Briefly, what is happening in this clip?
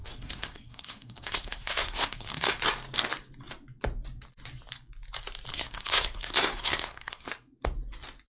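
Metallic foil trading-card pack wrappers crinkling and tearing as they are opened by hand, in irregular bursts with two brief gaps.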